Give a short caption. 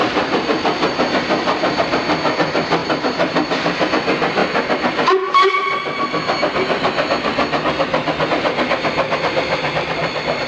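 A steam locomotive getting under way.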